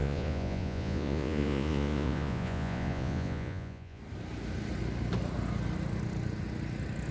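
Road traffic noise: motor vehicles running along a nearby road, steady throughout, with a brief drop about three and a half seconds in.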